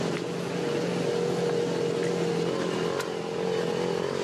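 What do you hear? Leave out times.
A small engine running steadily, its hum wavering slightly in pitch.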